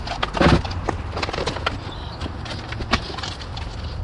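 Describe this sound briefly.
Irregular light taps and knocks from a brush and a plastic cup being handled while mold release is brushed onto fiberglass molds.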